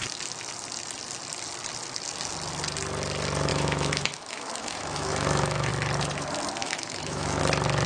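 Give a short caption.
A thin stream of water pouring from a hose and splattering, with a low, steady hum from the speaker that shakes the hose at a set tone.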